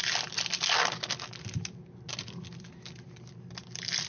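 Foil wrapper of a trading card pack being torn open and crinkled by hand. The rustling is loudest in the first second or so, dies down in the middle, and picks up again near the end.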